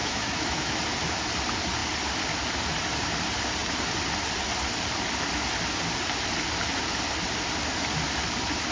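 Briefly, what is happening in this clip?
Small woodland waterfall spilling over a rock ledge into a shallow pool: a steady, unchanging rush of falling and running water.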